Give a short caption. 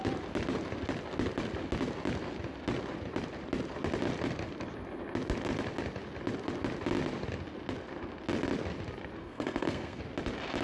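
Fireworks display.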